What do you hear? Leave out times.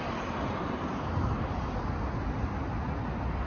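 Steady road traffic noise, an even rumble and hiss of passing cars, cutting in suddenly after a brief hush.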